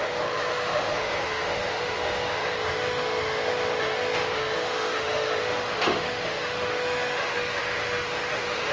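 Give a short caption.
Electric dog-grooming clipper switched on and running with a steady buzzing hum while trimming a dog's head, with a couple of brief clicks.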